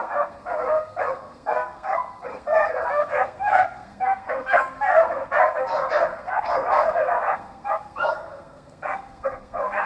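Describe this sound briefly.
A pack of gundogs barking continuously, many short barks from several dogs overlapping, with a few brief lulls.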